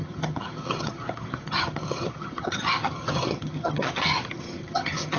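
A person eating at close range: irregular chewing and mouth noises with scattered small clicks, the loudest about three and a half seconds in.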